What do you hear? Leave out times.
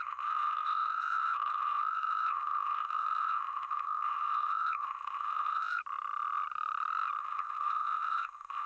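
Natterjack toads (Bufo calamita) calling.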